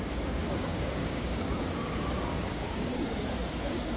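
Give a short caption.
Steady rush of falling water from an indoor waterfall inside a glass greenhouse dome, its brightness shifting abruptly a few times.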